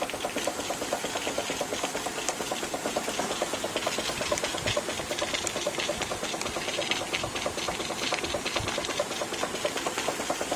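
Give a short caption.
Fleischmann 135/2 live steam engine running steadily, a fast, even mechanical beat.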